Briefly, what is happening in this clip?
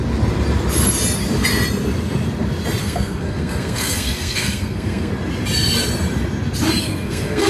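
CSX freight train cars rolling past close by: a steady loud rumble of steel wheels on rail, broken by frequent irregular clanks and high-pitched wheel squeals.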